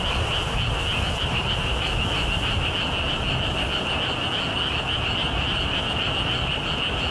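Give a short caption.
A chorus of frogs calling: a steady, dense, high trilling that runs on without a break. Strong gusty wind buffets the microphone underneath it.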